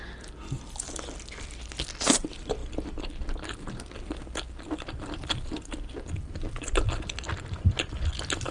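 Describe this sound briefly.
Close-up mouth sounds of biting and chewing air-fried pork belly and cream pasta: many small wet clicks and smacks.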